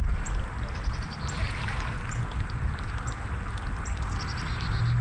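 Fishing reel cranking a Whopper Plopper topwater lure back across the pond, under a constant low rumble on the microphone with faint ticks about once a second. A steady low hum comes in about four and a half seconds in.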